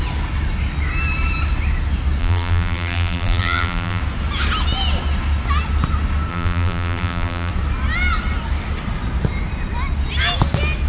cologne, stadtgarten, fussballspiel auf wiese
schulkinder der nahe gelegenen montessori schule beim fussballspiel - im hintergrund das schreddern von ästen des grünflächenamts
stereofeldaufnahmen im mai 08 - morgens
project: klang raum garten/ sound in public spaces - outdoor nearfield recordings